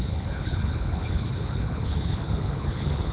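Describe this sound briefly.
Evening outdoor ambience: a steady low rumble, as of wind on the microphone or distant traffic, under a constant high drone of insects such as crickets, with a few faint short bird chirps.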